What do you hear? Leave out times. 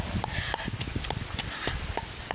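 Wooden pestle pounding red chilies and garlic in a mortar.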